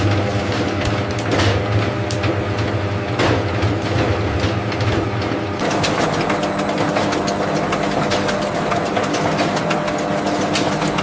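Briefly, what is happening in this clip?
Industrial meat grinder running as it grinds chicken meat: a steady mechanical hum with scattered sharp clicks.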